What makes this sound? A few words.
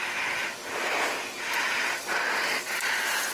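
breathing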